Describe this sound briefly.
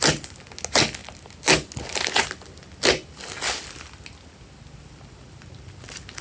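Glossy slime being squeezed, stretched and pressed by hand, crackling and popping in irregular clusters of sharp clicks, with short quiet pauses between handlings.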